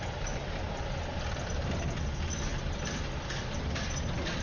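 Engine and road noise of a moving vehicle heard from inside it: a steady low rumble with a hiss of traffic and wind.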